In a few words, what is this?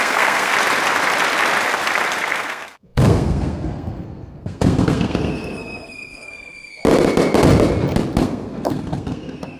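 bangs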